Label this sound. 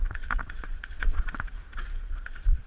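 paintball gun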